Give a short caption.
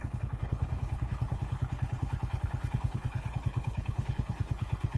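Honda GB350S single-cylinder engine breathing through a Moriwaki aftermarket muffler.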